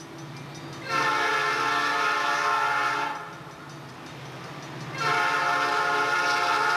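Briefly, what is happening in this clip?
Diesel freight locomotive's multi-note air horn sounding a series of long blasts.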